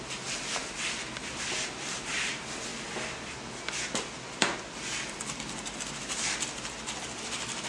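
Soft rubbing and rustling of gloved hands and baker's linen as proofed dough loaves are handled and dusted with flour from a metal shaker, with a few light knocks.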